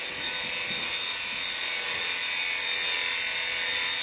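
Electric dog clippers with a comb attachment running, clipping through a dog's coat: a steady motor hum with a high whine that does not change.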